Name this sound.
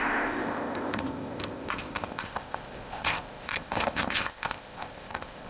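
rifle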